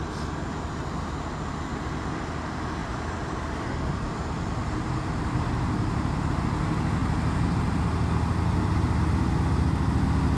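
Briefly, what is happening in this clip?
Renfe Class 592 diesel multiple unit idling steadily at the platform.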